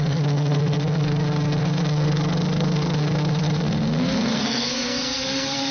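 A line of two-stroke racing snowmobiles running steadily at the start line, their engines holding one pitch together. About four seconds in they rev up hard and launch, the engine note rising in pitch with a rush of track and snow noise.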